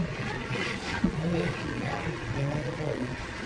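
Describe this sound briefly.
Chicken thighs searing in oil in an Instant Pot's stainless inner pot: a faint, even sizzle under low background voices.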